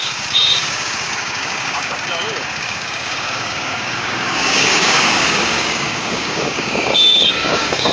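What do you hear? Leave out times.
Steady road and engine noise heard from inside a moving vehicle, with passing traffic.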